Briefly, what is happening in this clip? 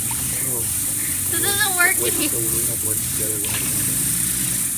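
Dogs wading and swimming in shallow lake water, with faint voices and wavering dog sounds now and then over a steady low background rumble.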